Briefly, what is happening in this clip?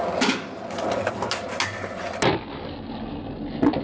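Skateboard rolling on hard ground with a steady wheel hiss, broken by several sharp wooden clacks of the board popping and landing.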